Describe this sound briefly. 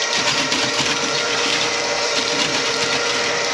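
Electric drain-cleaning machine running steadily while clearing a grease-clogged kitchen drain line, its motor giving a loud, even whir.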